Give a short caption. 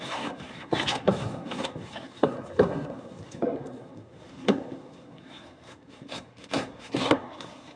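A chisel paring a green timber tenon, in rapid shaving strokes, to ease a joint that is a little too tight.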